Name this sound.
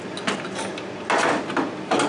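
coins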